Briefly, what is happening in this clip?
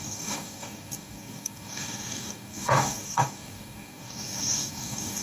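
Handling noise of a wooden lacing board and pipe cleaner: scattered sharp knocks and clicks as the board is turned and bumps the tabletop, with soft rubbing between them as the pipe cleaner is pushed through the holes.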